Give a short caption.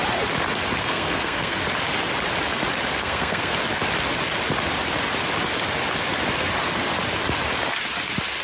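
Steady rain falling, with scattered single drops ticking out of the hiss.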